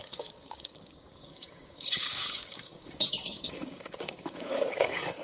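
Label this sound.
pouring liquid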